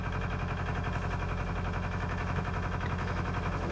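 Sailboat's auxiliary engine running steadily under way, a constant hum with a fast, even chugging pulse.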